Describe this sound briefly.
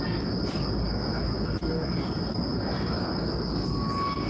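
Steady high-pitched insect trill that does not break off.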